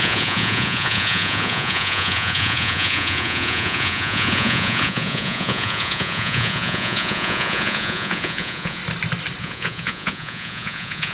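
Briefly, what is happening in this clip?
Model railway train running on the track.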